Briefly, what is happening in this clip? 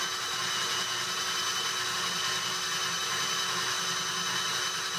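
Hilti DD 350 diamond core drill running steadily under load, its bit cutting a wet core into reinforced concrete, together with the suction of a wet vacuum extracting the drilling water: a steady high whine over a loud hiss.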